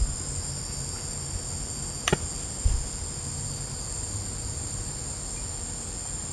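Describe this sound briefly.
Night insect chorus: a steady high-pitched cricket-like trill.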